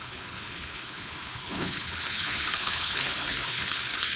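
HO scale model trains running on track: a steady whirring of small motors and wheels, with scattered sharp clicks as the wheels cross the rail joints, more of them in the second half.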